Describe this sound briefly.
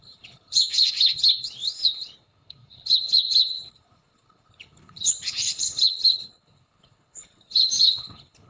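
Cinereous tits (gelatik batu) calling.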